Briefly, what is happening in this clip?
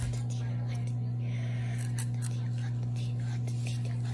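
Soft rustling and small ticks of a warm flour tortilla being torn apart by hand, over a steady low hum that runs throughout.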